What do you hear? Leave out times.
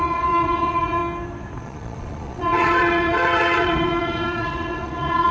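Locomotive horn sounding long blasts as a train approaches.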